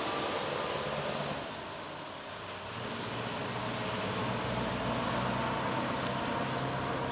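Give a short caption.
Heavy lorry diesel engines pulling away and accelerating through the gears.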